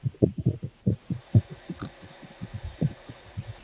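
Soft, muffled low taps, several a second and irregular, over a faint steady hum: typing on a computer keyboard.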